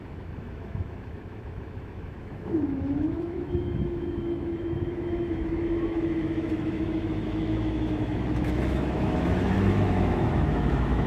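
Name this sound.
vehicle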